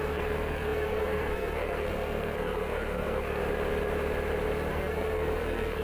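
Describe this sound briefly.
Motorcycle running at road speed: a steady engine hum with road noise.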